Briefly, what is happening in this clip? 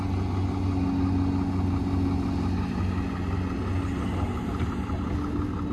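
Diesel engine of heavy earthmoving machinery running steadily at an even pitch, with a few sharp knocks.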